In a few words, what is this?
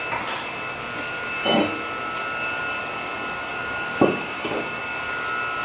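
machine hum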